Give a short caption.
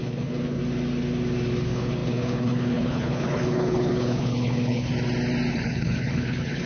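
Bob-Cat XRZ Pro RS zero-turn mower's engine running steadily with its deck cutting tall, thick grass.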